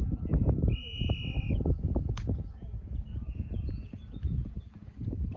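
Horse's hooves thudding on turf, an irregular run of dull beats, outdoors with wind on the microphone. About a second in, a short steady high tone sounds for under a second.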